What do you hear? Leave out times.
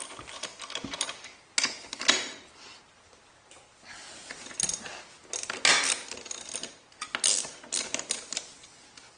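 Socket ratchet clicking as the rear brake caliper bolts are loosened and backed out. The clicks come in two quick runs.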